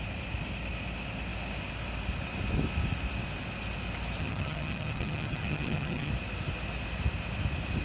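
Fire engine running steadily, with a steady high whine over the engine noise and gusts of wind buffeting the microphone.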